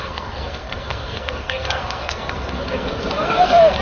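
Players' shouts and calls across a rugby pitch during a scrum, short scattered voices with one louder, drawn-out shout near the end.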